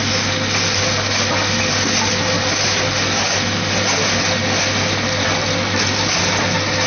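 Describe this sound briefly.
Ferrets scampering on carpet and scrabbling through a fabric play tunnel: scattered light rustles and clicks over a steady low hum.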